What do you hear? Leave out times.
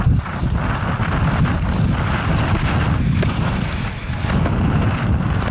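Downhill mountain bike clattering and knocking over rough dirt, roots and rocks at speed, with steady low wind noise, heard from a helmet-mounted camera.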